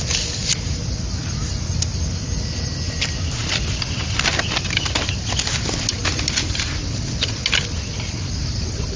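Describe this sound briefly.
Steady high trill of insects throughout.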